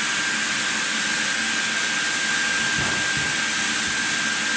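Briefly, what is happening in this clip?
Sawmill machinery running steadily.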